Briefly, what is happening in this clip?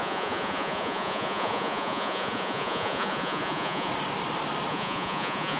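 Steady motor-vehicle noise: an even, unchanging wash of engine and traffic sound with no distinct events.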